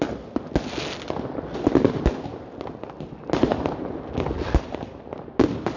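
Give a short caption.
Fireworks going off all around: aerial rockets and shells bursting in rapid, irregular bangs of varying loudness and distance, over a continuous crackle.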